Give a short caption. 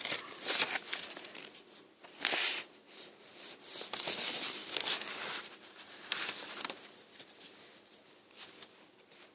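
Sheets of paper rustling and being handled, in irregular scratchy bursts.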